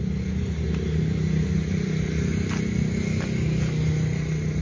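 A road vehicle's engine running steadily at low speed, heard from on board as a continuous low drone, with a few light clicks and rattles.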